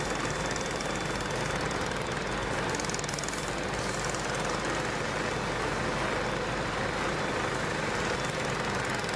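Mini bike's small engine running steadily at cruising speed, heard from the rider's seat under a heavy rush of wind noise.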